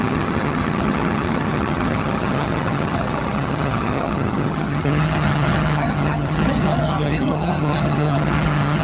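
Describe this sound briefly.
A heavy vehicle's engine running steadily, a low hum that carries on through several cuts.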